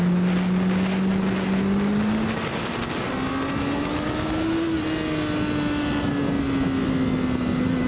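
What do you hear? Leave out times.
Sport motorcycle engine under way.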